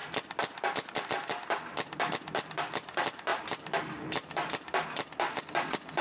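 Automag 68 Classic paintball marker firing in rapid succession, sharp pops about six a second, with a brief pause about halfway through.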